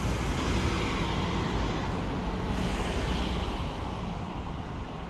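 Road traffic on a town street: cars driving past with tyre and engine noise, swelling twice as vehicles go by.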